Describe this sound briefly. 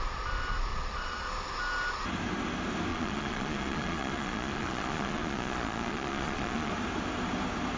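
LiuGong 6122E single-drum road roller's diesel engine running steadily as the roller works over soil.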